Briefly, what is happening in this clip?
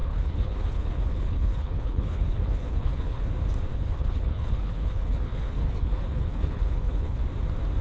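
Steady low rumble and hum aboard a ferry under way, with a few faint constant machine tones over it and no distinct events.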